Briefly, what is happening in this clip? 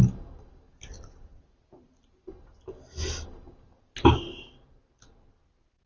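Close-up eating sounds.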